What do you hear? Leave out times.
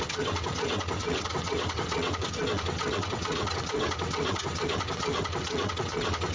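Old black desi stationary diesel engine running steadily, with a fast, even rhythmic clatter from its valve gear and injection pump.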